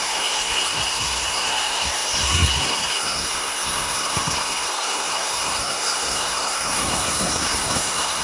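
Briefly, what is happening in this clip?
Corded electric drill spinning a wire wheel brush against a rusty engine cylinder sleeve, a steady motor whine with the scratch of the wire stripping rust from the metal.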